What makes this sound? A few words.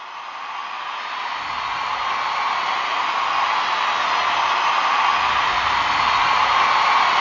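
noise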